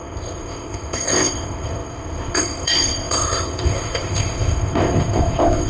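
A metal spoon clinking and scraping against a ceramic bowl, about half a dozen times; the loudest clink, about halfway through, rings briefly.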